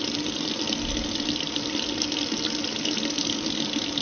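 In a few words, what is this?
faucet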